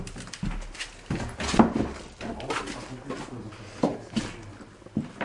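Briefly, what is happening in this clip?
Irregular knocks, scrapes and scuffs of handling and movement in a small room.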